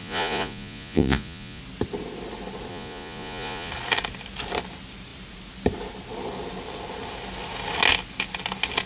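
Kinetic sand being cut and pressed with a plastic knife: soft crumbling scrapes broken by scattered sharp clicks, the loudest near the end followed by a quick run of small crackles.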